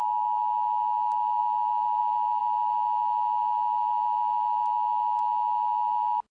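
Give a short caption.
Emergency Alert System SAME header.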